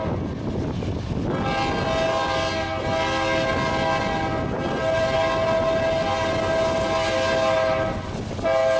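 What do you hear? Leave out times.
Ferrosur diesel freight locomotive sounding its multi-chime air horn for a grade crossing, in several blasts with short breaks.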